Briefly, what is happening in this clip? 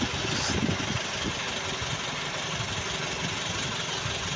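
Tata transit mixer truck's diesel engine running steadily while the mixer drum turns.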